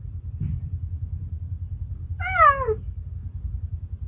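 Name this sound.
cheetah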